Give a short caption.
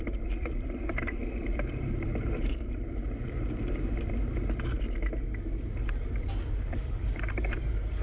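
Wind rushing over the microphone of a camera riding along on a moving bicycle, together with the bike's road noise. The sound is steady and loud, with scattered clicks and knocks.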